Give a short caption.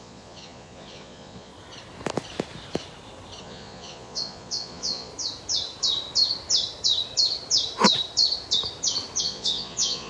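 A wild songbird singing in the morning.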